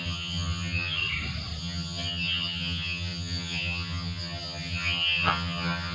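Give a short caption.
Many birds chirping in a morning chorus over a steady high insect trill.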